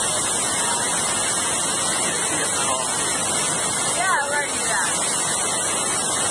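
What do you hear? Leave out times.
The steady rush of Niagara's Horseshoe Falls pouring past the portal of a rock tunnel behind the falls.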